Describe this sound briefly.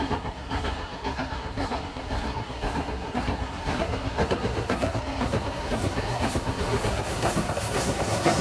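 Steam locomotive working a train, its exhaust beats coming in a steady rhythm and growing steadily louder as it approaches and draws level.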